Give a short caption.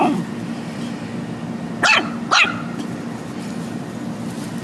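A small dog playing: a short yelp that falls in pitch.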